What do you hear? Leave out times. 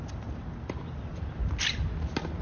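Tennis racket strikes on the ball in a rally on a hard court.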